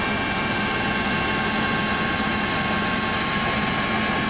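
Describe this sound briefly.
Helicopter turbine engine and rotor noise heard from aboard the helicopter: a steady, loud drone with several high, steady whining tones over it.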